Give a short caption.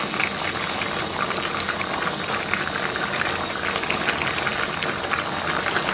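Pork-belly braising liquid of soy sauce, oyster sauce and water bubbling steadily in a large pot, a dense crackle of small pops, while fresh noodles are laid over the potatoes and green beans to braise.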